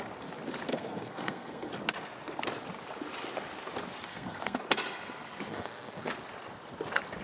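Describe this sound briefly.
Wind and water noise around a small aluminium fishing boat, with many small ticks.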